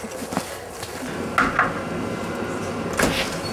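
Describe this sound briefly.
Door clunks.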